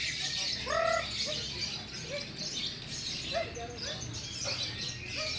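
Many caged songbirds, hung up for a singing contest, chirping and singing at once in a dense, overlapping chatter of high calls.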